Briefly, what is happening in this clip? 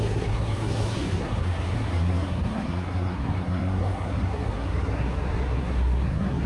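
Steady rumble of busy city road traffic, mixed with the running of an Athens Metro Line 1 electric train on the tracks below.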